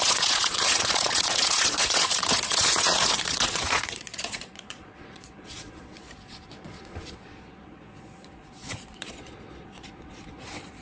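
Foil trading-card pack wrapper being torn open and crinkled for about four and a half seconds. After that it is nearly quiet, with a few faint ticks as the cards are handled.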